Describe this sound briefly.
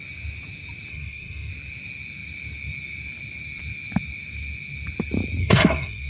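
Steady high-pitched night chorus of frogs and insects in a rice paddy.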